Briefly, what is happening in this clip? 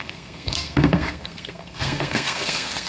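Soft eating and handling sounds at a table.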